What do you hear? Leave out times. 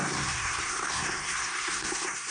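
Egg frying in hot oil in a pan, a dense sizzling with many small crackles.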